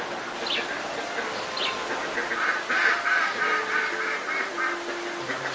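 Animal calls: a few short high chirps, and a run of quick repeated calls in the middle.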